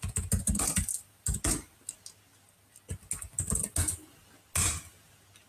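Typing on a computer keyboard: quick runs of keystrokes in short bursts as a terminal command is entered, then a single harder key press about five seconds in as the command is sent.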